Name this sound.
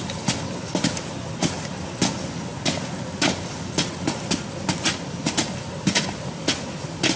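digging stick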